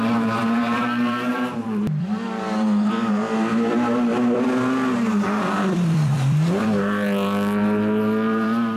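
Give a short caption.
Rally hatchback engine pulling hard, its note climbing in pitch and dropping sharply again and again as it changes gear and lifts for corners on the stage.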